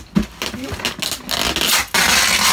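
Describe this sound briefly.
Packing tape being pulled off the roll and pressed onto a cardboard box, with the cardboard scraping and flexing.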